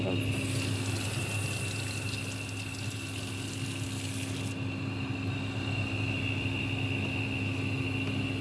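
Tap water running into a stainless steel sink for about four seconds, starting about half a second in and cutting off suddenly, over a steady mechanical hum.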